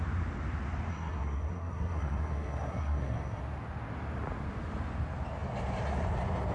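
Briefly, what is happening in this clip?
Road traffic, heavy trucks and cars going by, a low rumble that swells and fades several times as vehicles pass.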